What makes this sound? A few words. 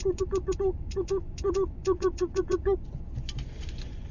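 tongs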